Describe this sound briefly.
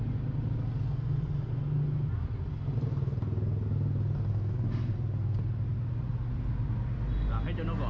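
Steady road traffic rumbling past.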